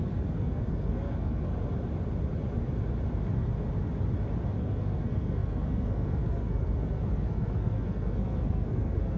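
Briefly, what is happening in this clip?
Steady engine and road noise heard from inside a vehicle driving on a highway.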